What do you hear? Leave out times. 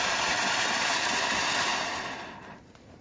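Legend's Fireworks flower pot (anar) spraying a fountain of sparks.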